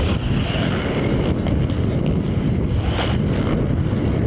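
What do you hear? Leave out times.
Wind buffeting the microphone of a camera worn by an ice skater gliding across the rink.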